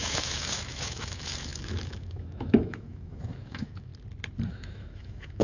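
Rustling and handling noise, with a few light knocks, from hands and clothing working close to the microphone.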